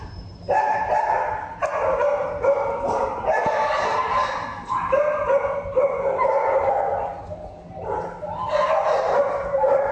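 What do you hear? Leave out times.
Shelter dogs in wire kennels barking and yipping almost without a break.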